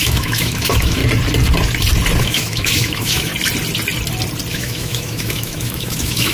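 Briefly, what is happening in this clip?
Tap water running into a stainless steel sink while a whole pineapple is rubbed and turned under it, with a few sharp knocks.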